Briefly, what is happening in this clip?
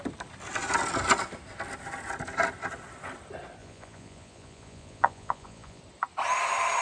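A lumber brace knocks and scrapes against a wooden post, with a few sharp ticks.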